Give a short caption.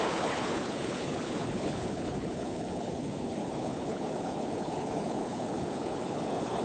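Pacific Ocean surf breaking and washing up the beach.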